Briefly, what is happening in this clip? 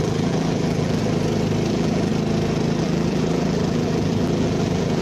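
Small long-tail engine of a peque-peque river canoe running steadily under way.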